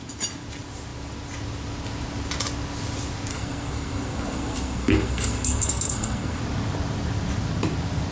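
Small metallic clicks and light taps of a fine screwdriver and tiny chrome screws against the top cover of a Kodak Retina IIa camera as the top-cover screws are fitted: a sharp click about five seconds in, a quick run of light ticks just after it, and another click near the end.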